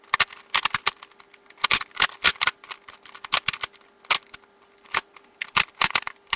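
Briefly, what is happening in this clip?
Plastic puzzle cube being speedsolved by hand: rapid runs of clicking as the layers are turned, broken by short pauses. A faint steady hum underneath.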